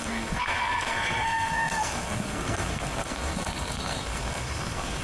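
A rooster crows once about half a second in, one long call lasting about a second and a half that drops slightly at the end. Short soft clicks and thuds of a horse's hooves on the dirt of a round pen run underneath.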